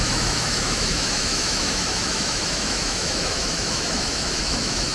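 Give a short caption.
A car running past close by.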